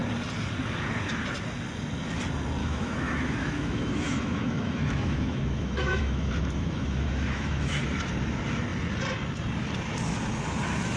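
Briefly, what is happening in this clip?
Oxy-acetylene torch flame hissing steadily while welding a flexible exhaust pipe joint, over a background of street traffic with a few short horn-like toots.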